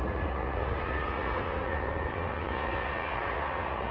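A Boeing 737-700's two CFM56-7B24 turbofan engines at takeoff thrust as the jet accelerates down the runway. A steady, loud rushing noise with a deep rumble and a faint high whine.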